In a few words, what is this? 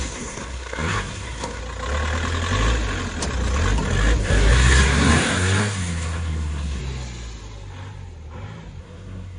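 jeep engine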